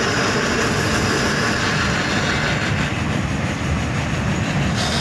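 Steady hiss and rush of water and air through a hose fitting held on a tractor tyre's valve stem as the tyre is filled with water ballast; the hiss turns sharper near the end.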